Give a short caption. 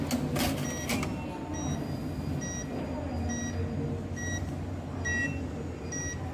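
Automated teller machine beeping.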